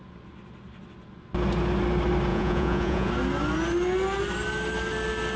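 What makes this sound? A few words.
router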